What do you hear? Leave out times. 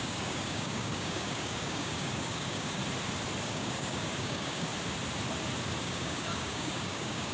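Cold lahar, a volcanic mudflow of muddy water and sand, rushing in a steady, continuous torrent.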